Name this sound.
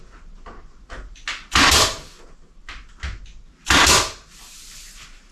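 nail gun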